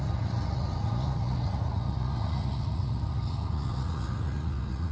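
Freight train autorack cars rolling past, their steel wheels on the rails giving a steady, loud rumble.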